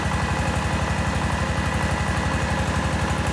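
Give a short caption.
A mobile rice huller running steadily while it mills unhusked rice: a fast, even engine drone with a thin steady whine above it from the milling machinery.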